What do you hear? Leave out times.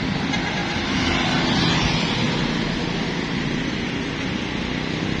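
City street traffic: cars and motorbikes passing steadily.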